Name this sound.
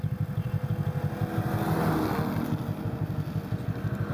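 snowmobile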